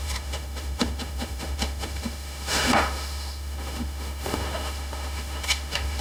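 Soft rubbing and light clicks of yarn and fingers on taut cotton warp threads and the wooden frame of a small frame loom as weft is threaded by hand, with one louder knock about two and a half seconds in, over a low steady hum.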